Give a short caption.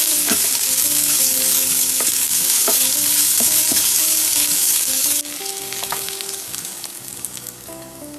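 Diced ham sizzling in a hot nonstick frying pan as a wooden spatula stirs it, with scattered taps of the spatula against the pan.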